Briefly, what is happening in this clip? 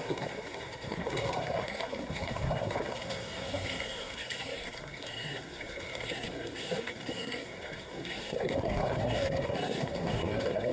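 Scuba diver breathing on a regulator underwater: inhalations hiss and exhalations rumble out as bubbles in repeated swells.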